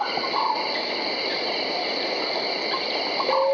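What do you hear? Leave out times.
Night-time forest soundscape of owls calling.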